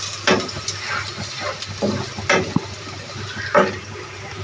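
Wooden spatula stirring and scraping onions and green chillies in a non-stick kadai, with three short knocks against the pan about half a second, two and a half and nearly four seconds in, over a faint sizzle of frying.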